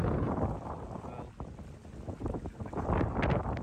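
Wind buffeting the microphone in uneven gusts, easing briefly about halfway through and then building again.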